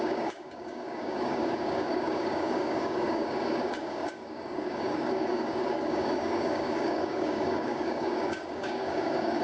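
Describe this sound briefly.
LPG torch burner firing steadily into a clay flower-pot furnace while it melts aluminium.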